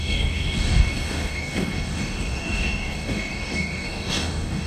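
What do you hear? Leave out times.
Loaded flatcars of a Norfolk Southern mixed freight train rolling past with a steady low rumble.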